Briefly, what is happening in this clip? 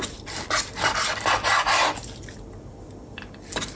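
Knife slicing raw chicken breast into strips on a bamboo cutting board.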